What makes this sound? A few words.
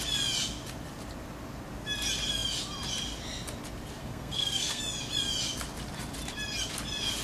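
birds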